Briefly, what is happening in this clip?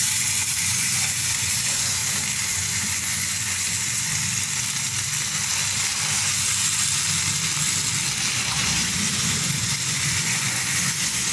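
Marinated chicken piece sizzling steadily in oil on a flat tawa over low heat, with a few taps and scrapes of a metal slotted spatula pressing it against the pan.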